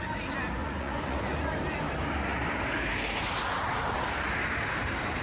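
Street noise with a vehicle passing: a steady low rumble, and a rushing sound that builds to its loudest about three to four seconds in, then fades.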